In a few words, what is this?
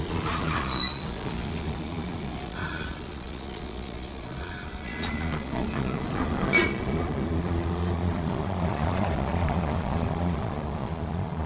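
streetcar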